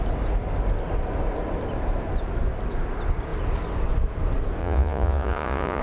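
Jet engines of a Boeing 737-800, CFM56-7B turbofans, running at takeoff power during the takeoff roll: a loud, steady deep rumble that grows brighter near the end as the jet comes closer.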